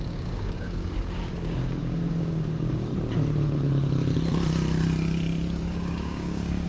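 A motor vehicle engine runs steadily close by, its hum shifting in pitch about three and a half seconds in and growing louder toward the middle, over low rumble from riding.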